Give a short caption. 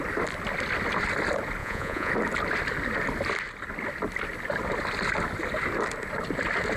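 Choppy sea water rushing and splashing against a sea kayak's bow and deck as it heads into the waves.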